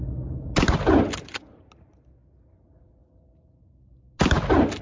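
Two blasts from a Mossberg 590A1 pump-action 12-gauge with a 14-inch barrel, firing 00 buckshot, about three and a half seconds apart. Each shot trails off over about half a second.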